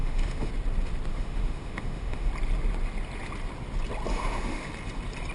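Kayak paddle dipping into creek water, with faint scattered drips and small splashes against the hull.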